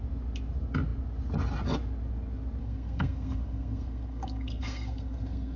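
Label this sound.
pouring sauce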